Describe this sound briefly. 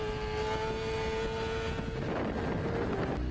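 Sportbike engine heard from the rider's seat, climbing in pitch as it accelerates and dropping back at each gear change, with steady wind rush over the bike.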